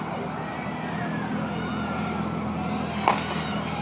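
A baseball bat hitting a front-tossed ball once, a single sharp hit about three seconds in, over a faint steady background hum.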